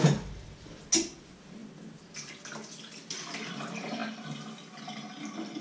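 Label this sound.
water tap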